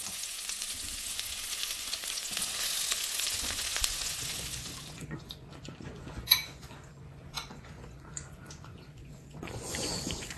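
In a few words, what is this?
sizzling oil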